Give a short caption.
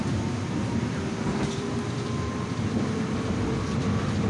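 Inside a moving train carriage, most likely a metro: a steady low rumble of the running train.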